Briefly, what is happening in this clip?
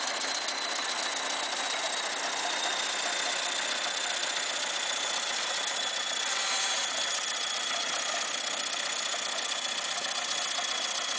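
Chelyabinsk T-130M crawler bulldozer's diesel engine running steadily as the machine works over a silage pile, packing it down.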